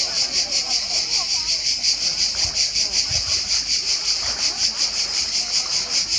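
Cicadas singing, a loud high-pitched drone pulsing fast and evenly throughout, with faint distant voices underneath.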